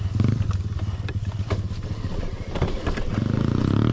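Gas dirt bike engine idling, with scattered clicks and knocks, then revving up near the end as its pitch rises.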